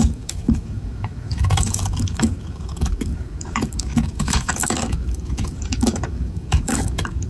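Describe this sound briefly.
Snap-off utility knife cutting and shaving a bar of speckled handmade soap: irregular sharp clicks and crackles as the blade pushes through and pieces break away.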